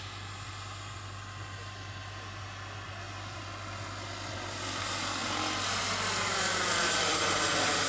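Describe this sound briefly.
Turbine-powered scale model of an SA-315B Lama helicopter in flight.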